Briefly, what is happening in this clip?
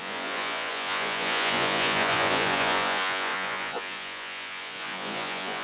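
Ocean surf washing over sand.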